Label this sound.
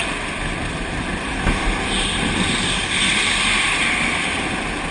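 go-kart engine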